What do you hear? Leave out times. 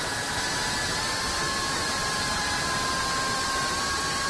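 GEPRC Mark 5 FPV quadcopter's brushless motors and propellers, a loud steady whine.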